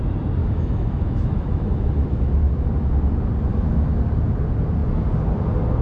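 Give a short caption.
Steady city street traffic noise: cars and other road vehicles running along a busy road.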